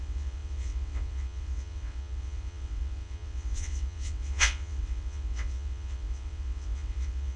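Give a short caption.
A handful of short, light clicks and taps from an airsoft gearbox shell and its small parts being handled and set down, spread out over a steady low hum.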